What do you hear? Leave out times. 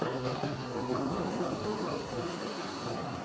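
Steady industrial din of a Volkswagen Beetle car assembly line: a dense, even machinery noise with a few faint steady hums running through it.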